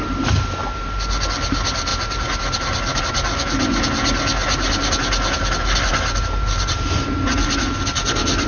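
A single sharp click about half a second in, then the faint scratchy strokes of a Promarker alcohol marker's tip colouring quickly back and forth on paper.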